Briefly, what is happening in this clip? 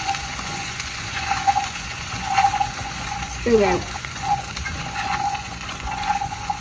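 Chickpeas frying in hot oil with spices, sizzling steadily while a spatula stirs them around the wok, scraping the pan.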